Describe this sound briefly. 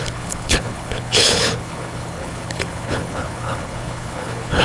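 A person's short, quiet sniffs and catching breaths between sneezes during a sneezing fit set off by air freshener, about eight of them in small clusters, over a faint steady low hum.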